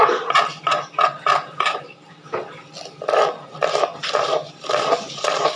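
Kitchen knife slicing cabbage against a plastic tray: a run of short, crisp chopping strokes, about three a second, with a brief pause a little under halfway through.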